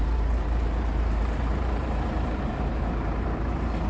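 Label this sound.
engine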